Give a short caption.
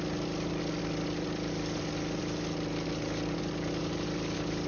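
Pressure washer engine running steadily under load, with the hiss of water spraying from a rotary surface cleaner onto concrete.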